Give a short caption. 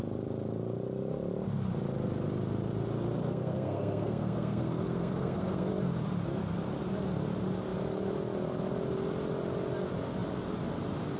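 Electric commuter train approaching along the tracks.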